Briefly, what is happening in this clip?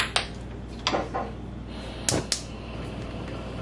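Small kitchen clicks and clinks from a plastic measuring spoon and a small extract bottle being handled and set down on the counter at the stove.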